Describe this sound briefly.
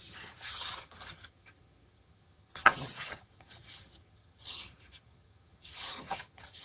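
Pages of a photobook being turned and handled by hand.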